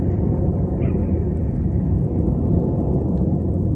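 Jet airliner's engines heard from a distance: a steady low rumble.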